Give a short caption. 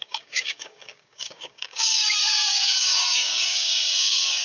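Several long rocket balloons released together, buzzing and squealing loudly as air rushes out of their nozzles.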